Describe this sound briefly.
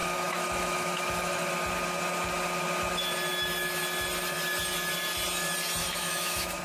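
Table saw and dust collector running steadily as a rough 1x12 board is ripped to 5 inches wide.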